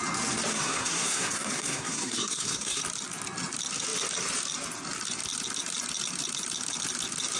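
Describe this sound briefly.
Arcade medal pusher game running: metal medals clinking and clattering steadily against each other on the sliding pusher shelves, with arcade noise behind.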